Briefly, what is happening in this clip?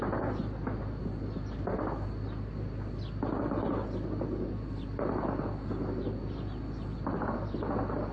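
Gunfire.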